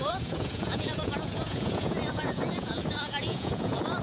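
Wind rushing over the microphone on a moving motorcycle, with engine and road noise underneath and indistinct voices over it.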